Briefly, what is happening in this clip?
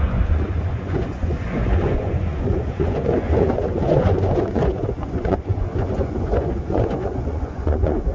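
Strong wind buffeting the microphone in gusts, over the rushing roar of a jet airliner's engines as it moves along the runway.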